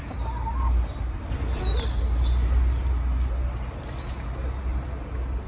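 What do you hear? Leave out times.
Domestic hens clucking quietly as they move about and peck, with scattered short high chirps.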